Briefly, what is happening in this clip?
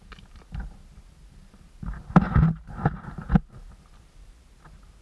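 Footsteps on a trail of loose stone fragments: faint crunches.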